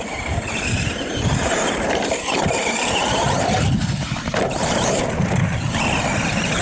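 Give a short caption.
Radio-controlled monster truck driving and jumping on a dirt track: its motor whines up and down with throttle over the tyre noise, with an occasional knock as it lands.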